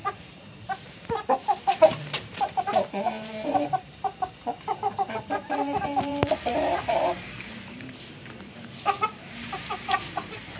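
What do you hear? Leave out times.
Chickens clucking.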